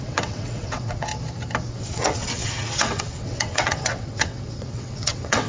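A long screwdriver clicking and tapping irregularly against metal and plastic inside a laser printer as its tip is seated on a tight black swing-plate screw.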